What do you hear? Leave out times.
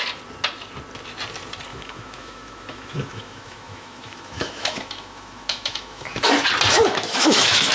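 Small rustles and clicks.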